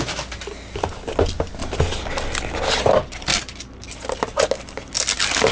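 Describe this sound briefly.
Plastic shrink-wrap and a foil trading-card pack being torn open and crinkled by hand, in a string of short, irregular rips and crackles with a few longer tears.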